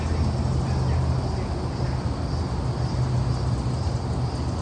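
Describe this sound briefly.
Outdoor ambience.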